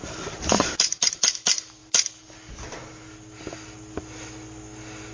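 Airsoft gun firing five quick shots, sharp cracks about a fifth of a second apart with a slightly longer gap before the last.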